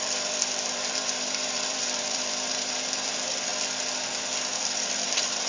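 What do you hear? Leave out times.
Small 12-volt electric water pump running steadily, with the hiss of water spraying from a stainless steel cone mister nozzle.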